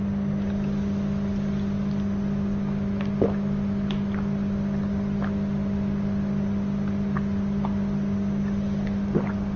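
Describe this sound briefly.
A steady low hum with fainter higher overtones, and a few faint clicks.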